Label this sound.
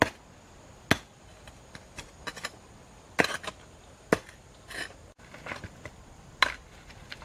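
digging tool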